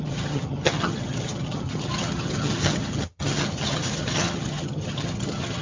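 Steady low room noise with a few faint clicks, about a half and two and a half seconds in, from a stroller's rear wheel being fitted onto its axle. The sound drops out for an instant about halfway.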